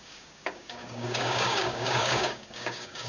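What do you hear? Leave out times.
Janome sewing machine stitching through layered quilt fabric in spurts.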